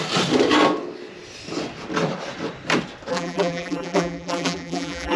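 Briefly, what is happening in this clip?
Tape being peeled and cardboard scraping and rustling as it is pulled off the front of a car radiator, in a run of short, irregular scratchy strokes.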